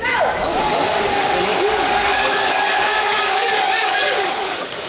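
Radio-controlled racing boat's motor at full throttle on a drag run: a sudden high-pitched engine note that drops in pitch as the boat passes close, then holds a steady high whine for about four seconds and fades.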